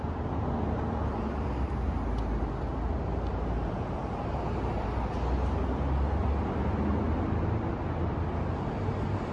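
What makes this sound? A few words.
traffic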